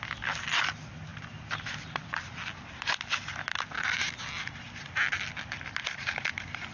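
Stiff plastic blister packaging of a die-cast toy car being pried and twisted open by hand: irregular clicks, crackles and scrapes of the plastic. Underneath is a steady low rumble of wind on the microphone.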